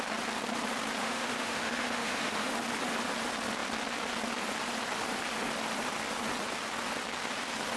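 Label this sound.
subway station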